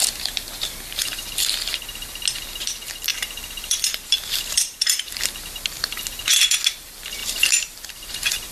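Sharp, irregular metallic clicks and clinks of the SVT-40's steel bolt and bolt carrier being worked apart by hand, the bolt pushed forward to free its lugs and slid back out of the carrier.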